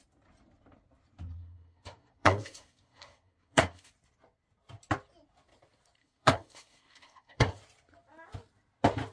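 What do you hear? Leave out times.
Repeated sharp knocks.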